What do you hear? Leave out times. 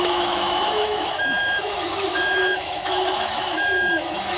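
Reversing beeper of a radio-controlled toy dump truck backing up.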